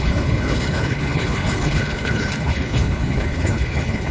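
Heritage electric streetcar running along the track at a distance: a steady rumble of the car on the rails.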